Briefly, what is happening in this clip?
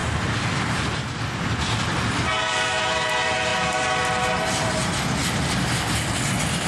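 CSX freight train of loaded steel-slab flatcars rolling past, with a steady heavy rumble of wheels on rail.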